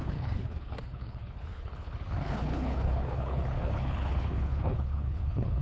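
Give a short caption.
Motorbike engine running while riding along a road, with wind rushing over the camera microphone.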